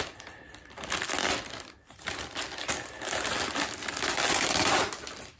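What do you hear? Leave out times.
Clear plastic bag crinkling and tearing as it is pulled open by hand, in bursts.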